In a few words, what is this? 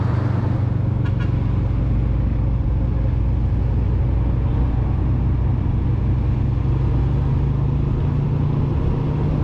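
motorcycle engine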